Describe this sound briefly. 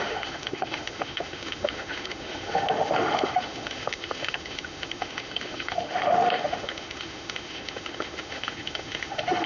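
Muffled underwater water sounds heard through an action camera's waterproof housing.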